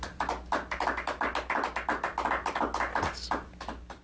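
A small audience applauding, the separate claps of a few people heard distinctly, thinning out near the end.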